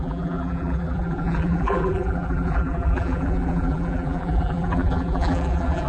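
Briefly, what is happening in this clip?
CNG automated side-loader garbage truck driving past.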